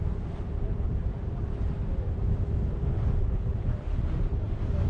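Wind buffeting the microphone aboard a moving boat, over a steady engine drone and rushing water.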